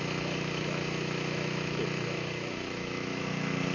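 Pennsylvania Railroad steam locomotive standing and simmering: a steady hiss of steam with a low, even hum underneath.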